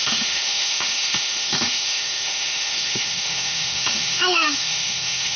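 Chicken wings deep-frying in hot oil: a steady sizzle, with a few sharp clicks scattered through it.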